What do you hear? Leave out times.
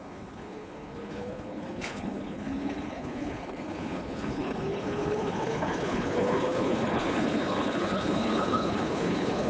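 Gornergrat Railway electric cogwheel train pulling out and running past.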